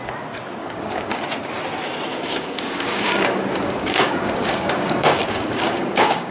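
Packing tape on a cardboard box being slit with a small blade: scraping and rubbing along the taped seam, then three sharp cracks of tape and cardboard in the second half.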